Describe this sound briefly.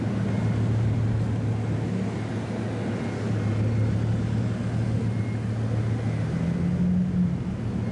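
Bugatti Veyron's quad-turbo W16 engine running at low speed with a steady low hum as the car creeps along.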